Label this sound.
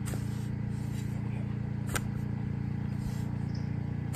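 shovel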